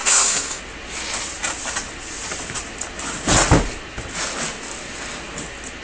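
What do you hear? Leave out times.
A cardboard shipping case being opened and the sealed card boxes inside lifted out and stacked. There is cardboard rustling and scraping.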